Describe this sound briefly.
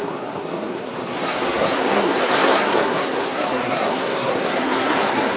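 A rushing noise with no tones in it, swelling and easing a few times.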